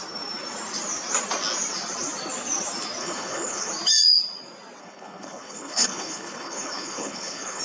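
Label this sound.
myna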